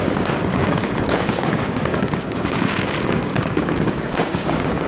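Fireworks and firecrackers going off all around at once: a dense, continuous crackle of bangs and cracks, with a louder bang about a second in and another about four seconds in.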